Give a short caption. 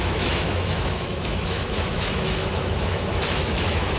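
Interior of a SORTA Metro city transit bus under way: a steady loud low rumble of engine and road noise, with the cabin rattling and clattering over the road.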